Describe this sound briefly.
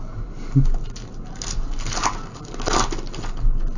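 Panini basketball trading card packs being torn open by hand, with several short rips and wrapper crinkling.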